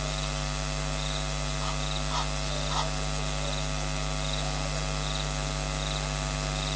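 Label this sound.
mains hum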